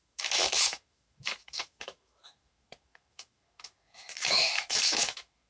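A sheet of origami paper being handled and folded, rustling and crinkling in short bursts, with a louder, longer stretch of rustling near the end.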